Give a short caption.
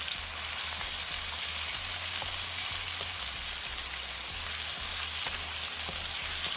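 Onion, ginger and garlic sizzling in hot oil in a pot, with a plastic spoon stirring and now and then clicking against the pan.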